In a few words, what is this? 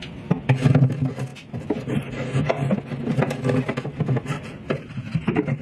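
cordless drill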